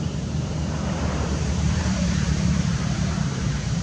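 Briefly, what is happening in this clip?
Steady outdoor background noise: an even hiss with a low, constant hum underneath.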